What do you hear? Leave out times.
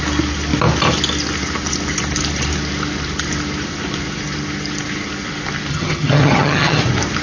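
Oil sizzling steadily under a corn tortilla frying in a small pan, with a few short knocks and scrapes of a utensil on the pans.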